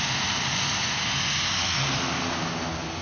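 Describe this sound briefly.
The twin turboprop engines of an ATR airliner run as it taxis close by: a loud, steady engine noise with a low propeller drone.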